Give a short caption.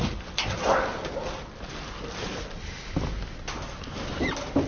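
Rummaging through a dumpster of debris: cardboard boxes shifted and tossed aside, with many irregular thumps, knocks and clatters as wood scraps and sheet metal are moved and pulled out.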